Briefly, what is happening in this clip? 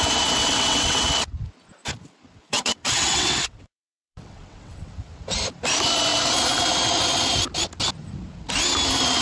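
Power drill boring a spade bit into a wooden 4x4 block.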